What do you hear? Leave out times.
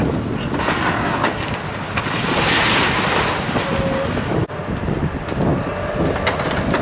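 Komatsu hydraulic excavator demolishing a wood-frame building.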